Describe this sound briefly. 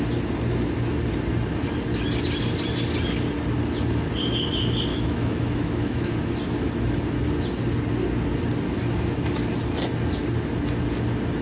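Steady low mechanical hum.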